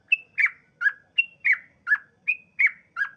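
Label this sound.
bulbul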